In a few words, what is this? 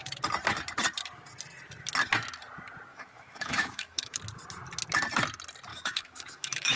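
spray paint can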